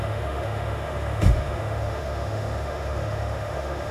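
Skid steer engine idling steadily, with a single thump about one and a half seconds in.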